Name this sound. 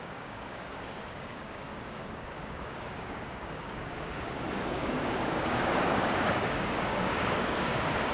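ocean waves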